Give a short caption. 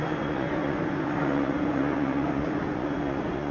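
Single-shaft multi-blade circular rip saw running and ripping a sheet of 25 mm plywood into strips, a steady mechanical drone with a constant hum and a high whine.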